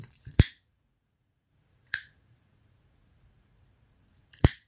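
A few separate sharp clicks while a ribbon end is cut and singed: a short cluster about half a second in, a single click in the middle and another sharp click near the end. They come from scissors snipping the ribbon and a lighter being struck to melt the cut end.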